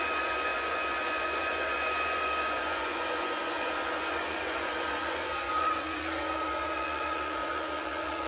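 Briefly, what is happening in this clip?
Hair dryer running steadily with a whine, blowing wet acrylic paint across the canvas in a Dutch pour.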